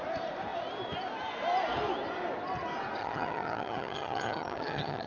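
Arena crowd murmur during live basketball play, with a basketball bouncing on the hardwood court a few times.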